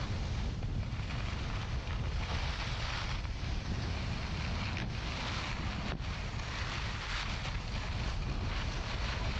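Wind buffeting the action camera's microphone during a downhill ski run, a steady low rumble, with the hiss of skis sliding over packed, groomed snow swelling and fading with the turns.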